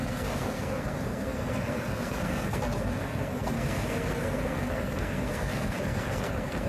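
Paddle-wheel boat running on the water, its paddle wheel turning and churning steadily.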